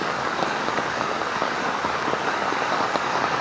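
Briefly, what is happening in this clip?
Heavy rain falling on a military poncho rigged as a tarp overhead, a dense hiss of drops.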